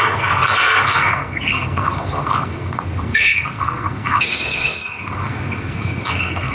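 Rosy-faced lovebirds calling: a run of short, shrill chirps and squawks, with one louder, harsher squawk lasting nearly a second about four and a half seconds in.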